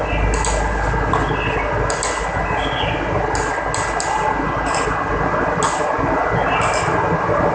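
Light, sharp clicks at irregular intervals, about a dozen over several seconds, over a faint steady hum of room tone.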